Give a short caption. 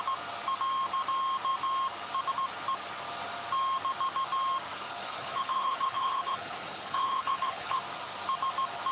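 Hand-keyed Morse code heard as a tone of about 1 kHz, switching on and off in dots and dashes: the SAQ message being sent on the 1924 Alexanderson alternator transmitter. Under it runs a steady machine noise.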